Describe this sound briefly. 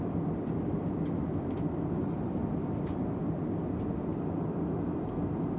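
Steady cabin noise of an Airbus A321 in cruise: the even rush of engines and airflow inside the cabin, with a few faint ticks.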